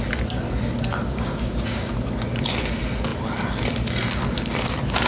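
Plastic Cheez-It snack bag crinkling loudly at the start as a hand reaches into it, then faint, scattered crunches of the crackers being chewed, with light rustles of the bag.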